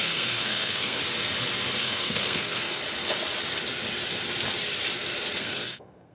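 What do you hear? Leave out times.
Kitchen faucet running steadily onto hands being washed and into the sink.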